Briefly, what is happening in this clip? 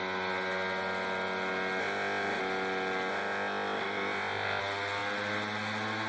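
McCulloch MC49 80cc two-stroke kart racing engine running flat out on an inertia dyno.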